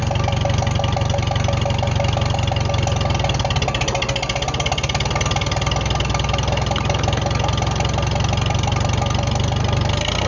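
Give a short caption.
1951 Farmall H's four-cylinder gasoline engine running steadily just after starting, heard close to its vertical muffler.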